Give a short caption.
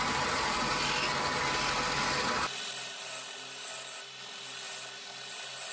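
Wood lathe running with a steady hum while a hand-held turning tool cuts the spinning wooden piece: light, broken scraping.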